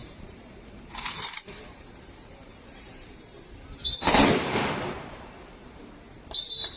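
Rifle shots fired in a drill demonstration of firing positions: four separate sharp reports, the loudest a little before the halfway point with a long fading echo.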